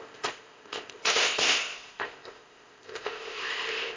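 Plastic front bezel of an LG Flatron W1934S monitor being prised off by hand, its retaining clips snapping loose: two sharp cracks close together about one and a half seconds in, among a few lighter clicks, then plastic rubbing near the end.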